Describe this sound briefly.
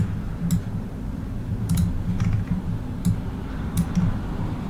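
Sharp clicks of a computer mouse at irregular intervals, about twenty in all, over a low steady hum.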